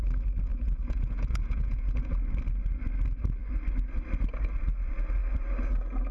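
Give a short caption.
Mountain bike descending a dirt singletrack at speed: wind buffets the action-camera microphone in a steady low rumble, over a continuous clatter of tyres on dirt and rocks and the bike rattling over bumps.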